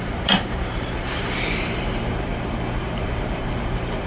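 A pencil works lightly on a primed fuselage hatch. There is one sharp tap about half a second in, then a faint soft scratch lasting about a second, over a steady low hum.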